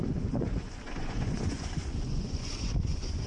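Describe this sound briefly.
Wind buffeting the action camera's microphone over the continuous rumble and rattle of a full-suspension mountain bike riding fast down a rough, muddy track.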